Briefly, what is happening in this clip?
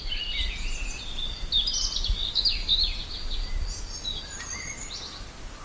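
Several songbirds singing, with short varied chirping and warbling phrases overlapping one after another.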